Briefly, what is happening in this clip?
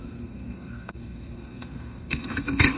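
A toy train engine handled and rolled across a tabletop by hand, its wheels and body clicking and clattering.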